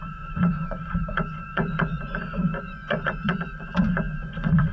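Irregular sharp clicks and knocks aboard a small fishing boat, about one or two a second, over a steady hum, louder near the end.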